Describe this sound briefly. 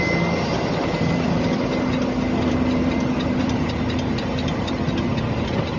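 Fendt 718 tractor's six-cylinder diesel engine running steadily while pulling a McHale round baler.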